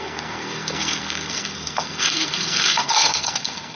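A sharp knock at the very start, then bursts of rustling and crackling handling noise, loudest a little past two and a half seconds in.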